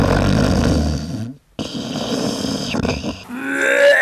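Non-speech sounds from a person's voice, with a short silence about one and a half seconds in. Near the end comes one long vocal sound that slides down in pitch.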